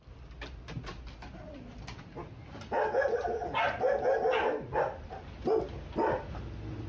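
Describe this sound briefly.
A crowd of dogs barking and yipping together, many calls overlapping, with two abrupt breaks in the background sound.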